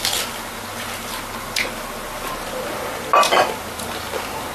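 Eating at a table with a steel serving plate: a few light clicks, then a loud, short double clatter against the metal plate a little over three seconds in.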